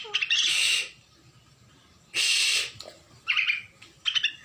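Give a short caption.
White-rumped shama of the Bahorok strain singing in full voice. Quick runs of sharp, clear notes alternate with harsh, rasping bursts.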